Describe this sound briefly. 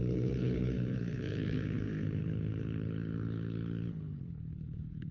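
Quad (ATV) engine running loud and steady under throttle.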